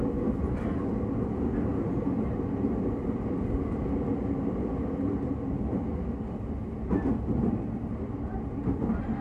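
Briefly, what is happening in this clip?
Running sound of a JR East E231 series 1000 number-group (refurbished) electric train.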